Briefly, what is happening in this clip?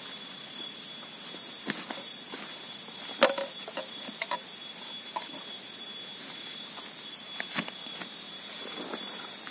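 Rustling of a backpack and gear being packed and strapped, with occasional sharp clicks, a few of them standing out, over a steady high-pitched tone.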